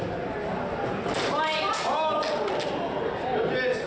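Steel training swords striking each other several times in a quick exchange, sharp metallic clacks about one and a half seconds in, with people shouting over them.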